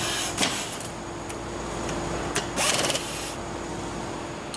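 Bolts on hydraulic cylinder end flanges being tightened with a socket wrench and a handheld power nutrunner: short mechanical bursts, the longest a rapid rattle lasting under a second about two and a half seconds in, over a steady workshop hum.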